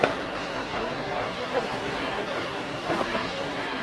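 Steady outdoor background hiss with a few faint, distant voices, briefly at the start and again about three seconds in.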